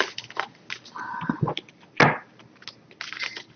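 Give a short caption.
Scattered light clicks and taps of typing on a computer keyboard.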